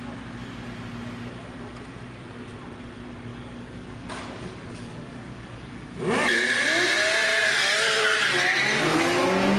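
Several sport motorcycles idling with a steady hum, then about six and a half seconds in suddenly revving hard and accelerating away, the engine note sweeping up in pitch again and again.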